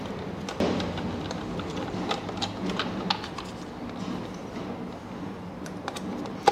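Scattered small clicks and taps of a Torx T25 screwdriver turning out screws on a motorcycle's plastic side panel, with a somewhat louder knock about half a second in, over steady background noise.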